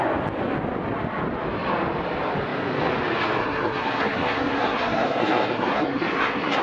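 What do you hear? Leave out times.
Jet airliner with two rear-mounted engines taking off and climbing out overhead.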